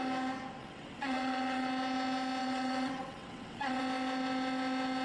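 Fire apparatus air horn sounding long, steady blasts of about two seconds each, with short breaks between them: one stops about half a second in, another follows, and a third starts near the end.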